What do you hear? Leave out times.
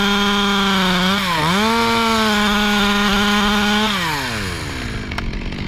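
Stihl 200T top-handle chainsaw idling.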